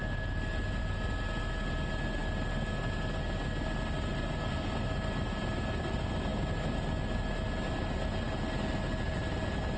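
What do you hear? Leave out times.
Helicopter cabin noise from inside a flying tour helicopter: a steady high whine over a deep, even rotor and engine rumble.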